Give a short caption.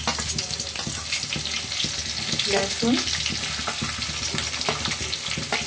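Chopped green chillies sizzling in hot oil in a kadhai, a steady frying hiss with scattered little pops and crackles.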